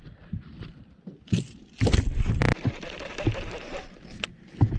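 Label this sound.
boat deck knocks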